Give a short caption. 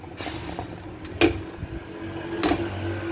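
Slotted spatula pressing and turning a flatbread in a nonstick frying pan, with three sharp knocks of the spatula against the pan.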